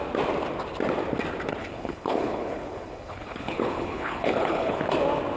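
Tennis balls being struck and bouncing in an indoor tennis hall: about eight sharp pops, scattered irregularly, each with a short echo, among footsteps on the court.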